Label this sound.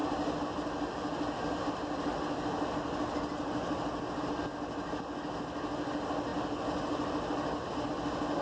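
locomotive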